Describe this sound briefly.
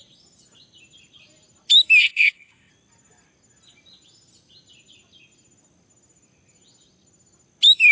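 Male orange-headed thrush singing.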